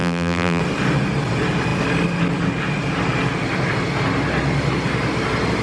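A steady engine drone with a low hum that does not change.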